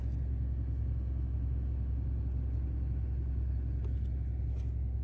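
An engine running steadily at idle close by, giving a low, even drone, with a couple of faint clicks about four and five seconds in.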